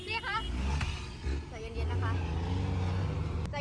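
Low rumble of a taxi's engine and road noise heard from inside the moving cabin, strongest in the second half, with brief bits of passenger speech and a single sharp click about a second in.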